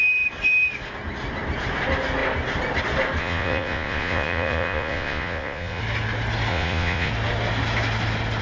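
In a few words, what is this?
steam whistle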